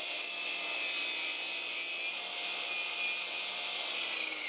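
Chop saw running at full speed with a steady high whine while its blade cuts into plywood. Right at the end the motor is switched off and its pitch starts to fall as the blade winds down.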